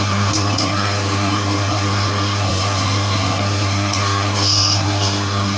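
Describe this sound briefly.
Metal lathe running steadily, its chuck spinning a bolt.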